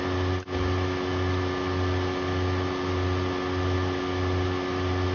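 Steady electrical hum with a faint high whine and hiss from the recording equipment; the sound cuts out briefly just under half a second in.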